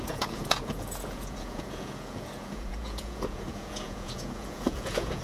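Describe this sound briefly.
Jeep Wrangler Unlimited Rubicon crawling slowly over a rough off-road trail: the engine runs low and steady under scattered knocks and rattles from the vehicle working over the terrain.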